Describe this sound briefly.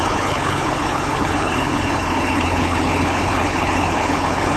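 Detroit Diesel Series 60 12.7-litre inline-six diesel engine idling steadily.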